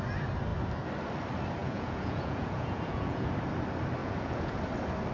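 Steady outdoor background noise, a low rumble with no distinct events.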